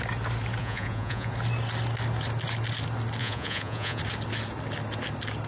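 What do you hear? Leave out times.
North American porcupine chewing fruit and vegetables, a run of crisp crunching clicks as it bites and chews.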